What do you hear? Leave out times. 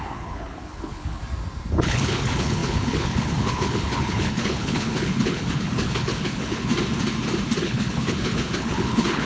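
A LiuGong wheel loader's diesel engine works under load while railway ballast stones crunch and rattle against its bucket.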